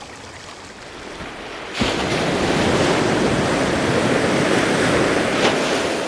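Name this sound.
ocean waves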